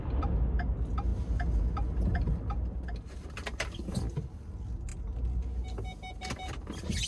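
Pickup truck cabin noise: a low engine and road rumble that eases off as the truck slows, with a run of light regular ticks early on. There is a brief beeping chime about five and a half seconds in, and a click near the end as the seatbelt is unbuckled.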